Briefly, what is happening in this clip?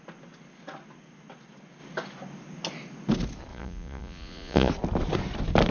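A few knocks as a stepladder is handled.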